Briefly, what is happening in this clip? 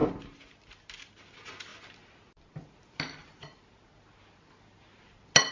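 A metal spoon knocking and scraping against a glass mixing bowl while scooping cookie dough.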